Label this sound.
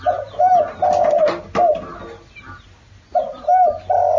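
dove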